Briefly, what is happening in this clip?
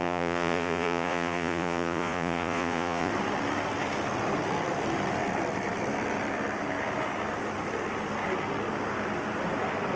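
Steady rolling noise of model trains running on a large layout, mixed with a murmur of visitors' voices in the hall.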